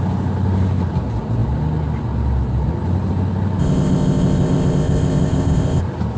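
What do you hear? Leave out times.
Pickup truck engine running, heard from inside the cab, its note stepping up and down as the truck is driven.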